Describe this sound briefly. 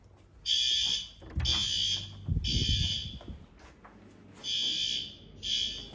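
Fire alarm horns sounding the temporal-3 evacuation pattern.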